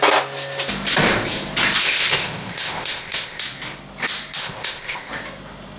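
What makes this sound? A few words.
spoon and pot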